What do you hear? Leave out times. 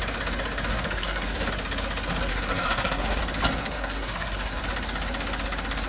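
Eicher 380 tractor's diesel engine idling steadily.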